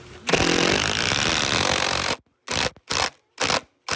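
Cordless impact driver with a T-40 bit driving a 4-inch Strong-Tie SDWS structural wood screw into a ledger board: one continuous run of about two seconds, then four short trigger bursts as the screw head is brought flush without overdriving.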